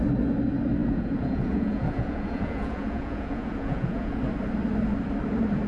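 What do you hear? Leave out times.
Vario LF2+ low-floor tram running along the track.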